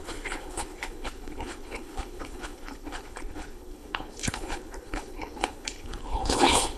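Close-miked chewing of a mouthful of beef head meat and rice from gukbap, with many small wet clicks of the mouth. Near the end come a few louder slurps of hot broth from a spoon.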